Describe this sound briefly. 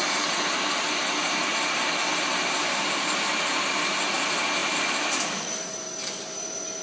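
Angeli AV-TZ vertical rotary coiler running, its rotating head winding thin wire into a coil with a steady mechanical noise made of many held tones.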